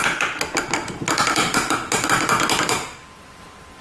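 Metal teaspoon clinking rapidly against the sides of a glass tumbler as a drink is stirred, stopping about three seconds in.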